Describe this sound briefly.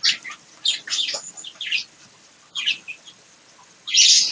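Chickens dust bathing in dry dirt: short, scratchy rustles of dirt and feathers come and go.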